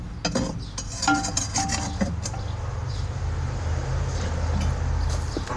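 Clinker and ash being scraped and scooped out of a coke forge's metal fire pot: irregular scrapes and clinks with a couple of brief metallic rings, giving way after about two seconds to a steady low rumble.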